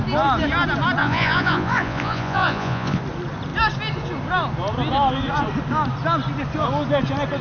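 Young footballers' voices calling and shouting to each other across the pitch during open play, many short calls in quick succession. A couple of short knocks are heard a little before the middle, under a steady low hum.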